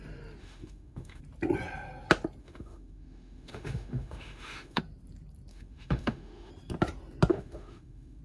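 A wooden spoon scooping soft mashed potatoes from a saucepan and spreading them over the filling in a glass baking dish: wet squelching and plopping, with several sharp knocks of the spoon against the dishes.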